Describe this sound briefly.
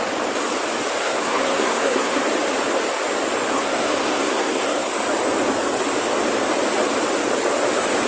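Small waves breaking and washing up a sandy beach, a continuous surf noise that swells and eases gently, with a steady high hiss underneath.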